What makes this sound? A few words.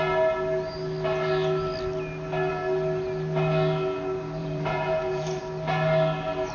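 church bell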